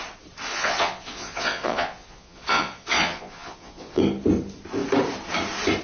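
Assembling a folding camp bed: the metal frame poles and plastic clips knock and click against each other while the fabric bed rubs and rustles along them, in irregular bursts with a sharper knock about two and a half seconds in and the loudest about three and a half seconds in.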